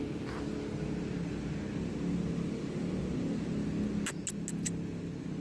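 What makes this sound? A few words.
vehicle engine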